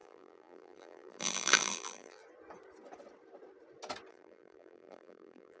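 Tools and wires being handled on a wooden workbench: a clattering rustle about one and a half seconds in, the loudest sound, and a short sharp click about four seconds in, over a steady low hum.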